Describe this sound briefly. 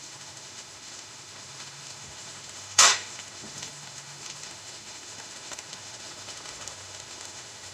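Pancit noodles and cabbage frying in a wok, a steady sizzle.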